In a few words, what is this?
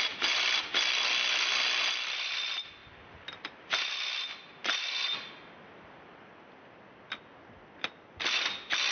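ratchet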